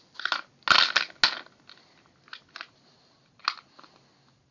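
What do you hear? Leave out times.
Polymer clay charms clattering against each other and a plastic storage box as the box is handled.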